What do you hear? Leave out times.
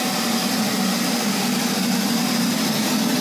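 Neato XV-25 robot vacuum running steadily: a constant motor hum with an airy hiss.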